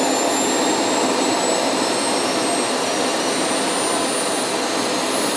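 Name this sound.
model jet turbine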